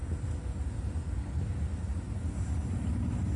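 Steady low rumble inside a parked vehicle's cabin, with no distinct events.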